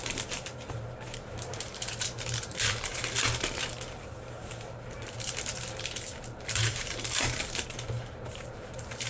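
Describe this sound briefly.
Foil trading-card pack wrappers crinkling while baseball cards are handled and tapped square on a table, giving scattered sharp clicks and rustles.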